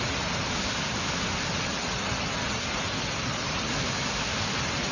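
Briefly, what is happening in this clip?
Wide waterfall pouring over a rock ledge into the pool below: a steady, unbroken rush of falling water.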